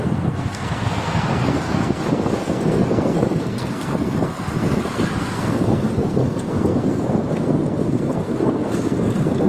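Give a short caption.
Steady rolling rumble of roller-skate wheels on asphalt, mixed with wind buffeting the phone's microphone as it moves along the road.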